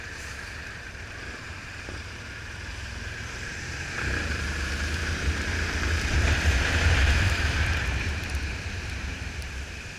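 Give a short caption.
Wind rush and wet-road tyre noise over the Yamaha Fazer 250's single-cylinder engine while the motorcycle is ridden in rain.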